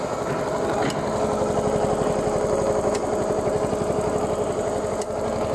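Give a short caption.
Richpeace computerized pattern sewing machine stitching: the needle bar runs at a rapid, even stroke over a steady motor whine.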